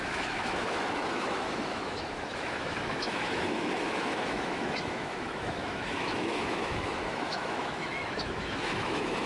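Bay waves washing in, the surf swelling and ebbing about every three seconds, with wind buffeting the microphone.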